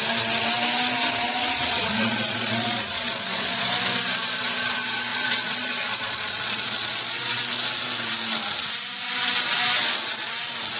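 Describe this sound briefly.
Electric angle grinder with a flap disc grinding rust off a wrought-iron railing. The motor whine wavers up and down as the disc is pressed on and moved around the metal, over a steady hiss of abrasion.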